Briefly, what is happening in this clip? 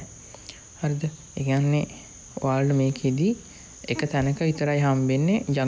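A man's voice talking in short phrases with pauses between them, over a steady high-pitched whine.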